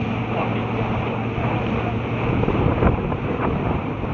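Wind buffeting the microphone and water rushing and spraying past an inflatable banana boat towed at speed over choppy sea, with a steady low hum underneath in the first half.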